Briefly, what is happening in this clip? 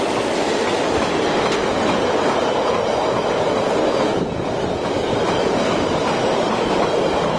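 Freight train of loaded double-deck car-carrier wagons rolling past at close range, its wheels rumbling and rattling steadily on the rails.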